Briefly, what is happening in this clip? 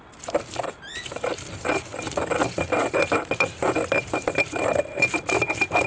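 Stone pestle grinding garlic and hot pepper in a stone mortar.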